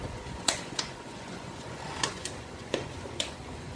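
Handling a plastic clamshell tub of raisins with a spoon over a steel bowl of rice: about eight light, sharp clicks and taps at irregular spacing, over a faint steady hum.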